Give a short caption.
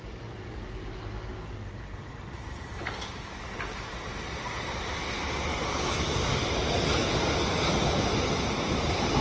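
Electric multiple-unit train running past the platform at speed.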